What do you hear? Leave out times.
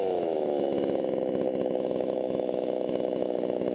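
Walkerized (modified) Husqvarna 390 XP two-stroke chainsaw bucking an arbutus log.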